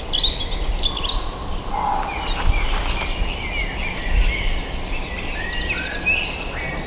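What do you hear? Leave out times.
Several small forest songbirds singing at once: overlapping chirps, trills and short phrases throughout. Under them runs a steady low rumble.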